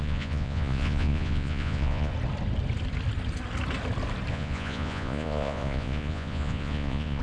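Wind buffeting the microphone on an open boat, a heavy uneven rumble, with choppy sea water washing against the hull.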